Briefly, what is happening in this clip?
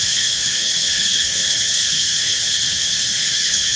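Steady insect chorus: a continuous, unbroken high-pitched drone made of several high tones layered together.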